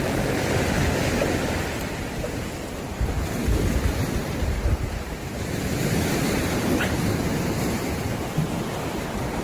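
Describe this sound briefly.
Sea waves washing on the shore, rising and falling, with wind on the microphone.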